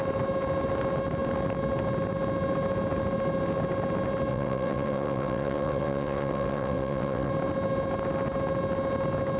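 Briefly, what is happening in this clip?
An RC blimp's electric motors and propellers running steadily in fast flight, heard through the onboard camera: one constant whine over a dense, even hiss.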